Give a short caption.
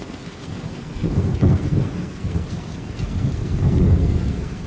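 Steady rain with rolling thunder.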